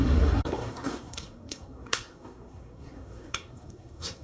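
A few faint, sharp clicks of small machined metal footpeg mount pieces being handled in gloved hands, the clearest about two seconds in and a couple more near the end. A low rumble cuts off suddenly just after the start.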